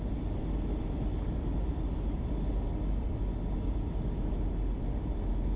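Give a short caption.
Steady cabin noise inside an Airbus A321-211 airliner on approach to land: a loud, even rumble of airflow and engine drone, with a few faint steady tones.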